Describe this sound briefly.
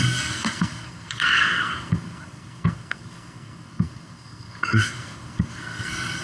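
Computer mouse clicking: sharp single clicks at uneven intervals, about eight or nine of them, with faint soft rustling between.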